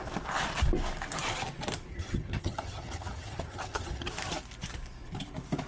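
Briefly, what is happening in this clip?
A cardboard trading-card blaster box being opened and its wrapped card packs handled.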